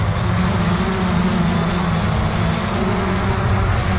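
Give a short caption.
DJI Phantom 2 quadcopter's motors and propellers buzzing steadily right by the camera's microphone as it hovers low, the pitch wavering slightly as the motors adjust.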